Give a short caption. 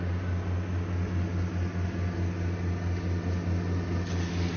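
A steady low hum with a fast pulse runs throughout. Over it, a 1/24-scale brushless RC truck's motor and tyres on asphalt come in short bursts.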